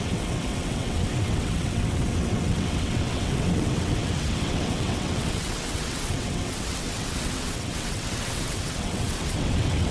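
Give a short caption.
A loud, steady hiss during the flight of a Mini Skywalker RC plane, with a faint steady whine under it; the hiss swells briefly a few times.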